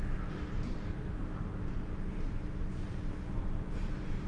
Ospedale di Cattinara, Trieste, Italy - corridor, emergency department
slide gates, spoken words, beds on wheels, steps ...
Università degli Studi di Trieste, Trieste, Italy, 10 September 2013